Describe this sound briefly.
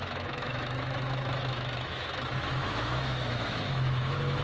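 Belarus 510 tractor's diesel engine working under load as it climbs a steep dirt slope.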